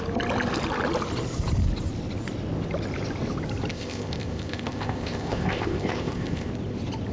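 Kayak paddle dipping and stroking through the water, with a short low thump about one and a half seconds in and a few light clicks.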